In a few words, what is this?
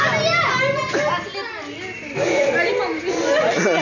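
children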